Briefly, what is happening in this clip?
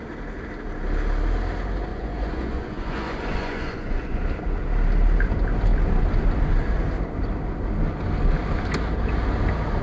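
Car driving, with engine and road rumble heard from inside the cabin that swells and eases with speed.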